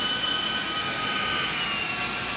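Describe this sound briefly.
Rotovac rotary carpet extraction tool drawing suction from a truck-mounted hot water extraction machine across wet carpet. It makes a steady whistling whine of several high tones over a rushing hiss.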